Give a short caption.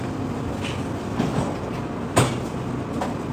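Scattered knocks and clatters of kitchen items being handled and put away while tidying, over a steady background hum.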